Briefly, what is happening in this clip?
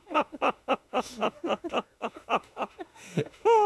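A man laughing into a microphone.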